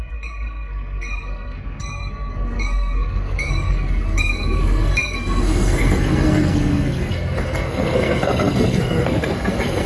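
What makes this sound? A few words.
passenger train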